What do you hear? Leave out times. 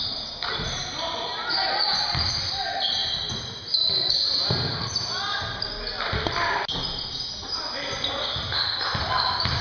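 Basketball game on a hardwood gym court: the ball bouncing repeatedly, with indistinct players' voices echoing in the large hall.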